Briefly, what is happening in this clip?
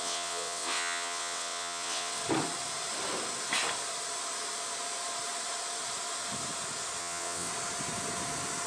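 CNC router with an automatic loading table running: a steady hiss over a constant hum, broken by scattered clunks and knocks as a board is pushed from the scissor-lift table onto the router bed.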